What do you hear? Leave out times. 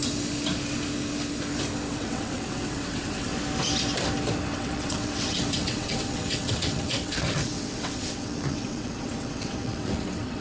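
Cabin sound of a Neoplan K4016td city bus under way.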